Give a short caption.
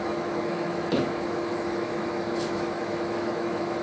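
A steady hum: one even low tone with fainter steady tones over a hiss, unchanging throughout.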